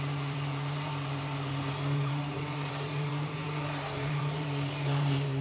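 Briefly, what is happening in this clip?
Hand-held immersion blender running steadily in a steel pot of cooked lentil soup, puréeing the chunks smooth.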